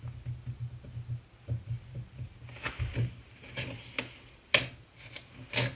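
Rustling and handling noise right at a phone's microphone: soft low bumps, then from about halfway a handful of sharp rustles and clicks, the loudest about four and a half seconds in.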